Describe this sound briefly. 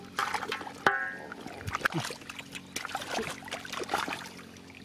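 Hands splashing and groping in shallow muddy water as catfish thrash in it, with water trickling.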